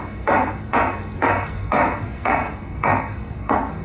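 Chef's knife slicing boiled, peeled beets on a wooden cutting board: eight even knocks of the blade on the board, about two a second.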